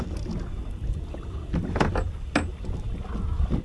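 Small boat at sea: a steady low rumble of wind and water, with a few sharp knocks and clicks on board, the loudest near the end.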